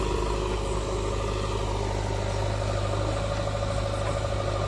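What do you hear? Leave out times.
Diesel engines of a Massey Ferguson 1035 tractor and a JCB 3DX backhoe loader running.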